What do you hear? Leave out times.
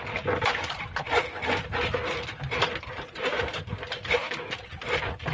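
Sea water lapping and slapping against a small wooden outrigger boat, with wind on the microphone and many small irregular knocks. A faint steady hum runs underneath.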